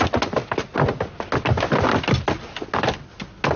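A scuffle of men fighting: a fast, dense run of thuds, knocks and clatters from bodies and objects being knocked about, thinning out near the end.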